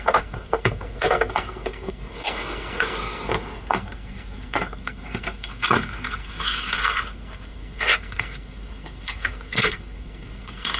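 Plastic case of a small DAB kitchen radio being unscrewed and prised apart: scattered clicks and knocks of screwdriver and plastic parts, with brief scraping around two and a half and six and a half seconds in.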